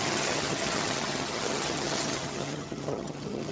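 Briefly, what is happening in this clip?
Wind buffeting the microphone and water rushing past a moving river boat, with the boat's engine running low underneath.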